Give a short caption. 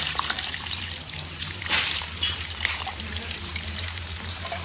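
Water running from a garden hose into a metal bowl of dried herbs as they are rinsed, splashing and trickling.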